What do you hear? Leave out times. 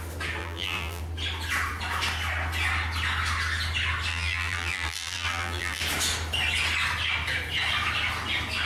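A flock of budgerigars chattering and warbling without pause.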